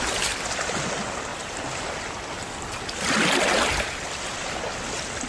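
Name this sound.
water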